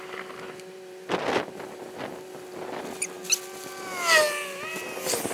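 The first large raindrops of a thunderstorm hitting glass, heard as scattered knocks and gusty noise over a steady hum. Short high chirps come throughout, and a drawn-out squeal falls and then rises just past the middle.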